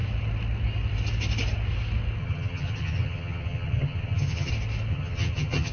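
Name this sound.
paintbrush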